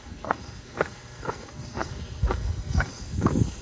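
Footsteps of a hiker walking downhill on an asphalt road, about two steps a second. A low rumble joins in about halfway through.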